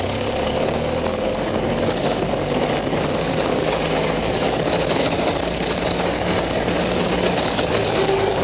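BMW F800GS parallel-twin engine running steadily at low revs while the motorcycle rolls slowly along a town street, heard through a helmet-mounted camera.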